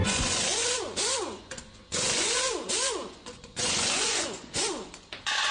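Hand saw cutting through wood in about seven back-and-forth strokes, a little under one a second. Each stroke is a hiss with a tone that rises and then falls.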